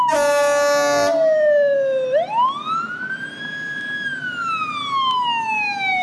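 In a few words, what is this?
fire engine siren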